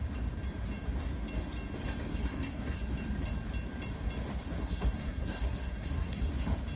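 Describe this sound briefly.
Freight cars rolling steadily through a level crossing, a low rumble of steel wheels on the rails, with the crossing signal's bell ringing above it.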